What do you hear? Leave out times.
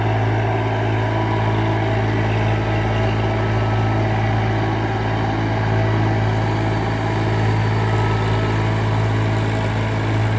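Tractor diesel engine running steadily at working speed while it drives a rear rotary tiller through wet field soil, a constant low drone.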